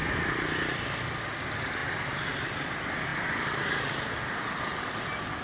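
Steady street traffic: cars and a motorbike driving through an intersection, a continuous hum of engines and tyres.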